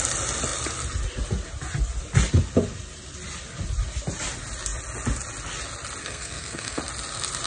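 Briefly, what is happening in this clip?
Sliced onions and tomatoes frying in a nonstick pan, sizzling.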